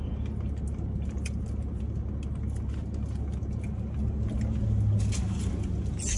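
Steady low rumble of a car engine idling, heard from inside the cabin, with a few faint clicks from eating over it.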